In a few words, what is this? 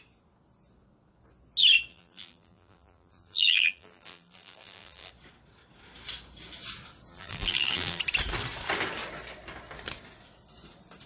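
budgerigar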